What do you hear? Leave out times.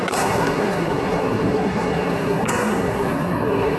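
Honor guards' boots striking a marble floor in a slow high-stepping march.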